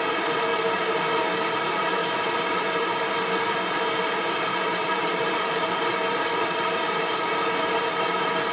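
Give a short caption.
20-watt fiber laser marker running with a steady hum, and a high thin whine while it marks a plastic tag.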